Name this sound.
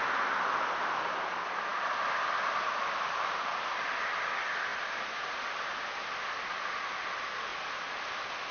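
outdoor ambience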